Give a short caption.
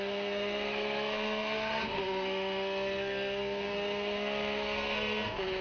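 Porsche GT3 R race car's flat-six engine heard from inside the cockpit under racing load.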